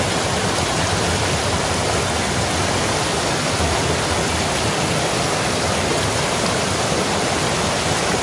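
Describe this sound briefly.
Fast muddy floodwater rushing and churning through an eroded gully: a steady, unbroken rush of water.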